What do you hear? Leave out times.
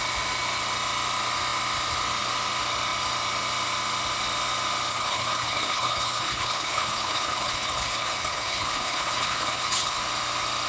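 Subway train's electrical equipment running with a steady low hum and a high whine, as of a train standing still.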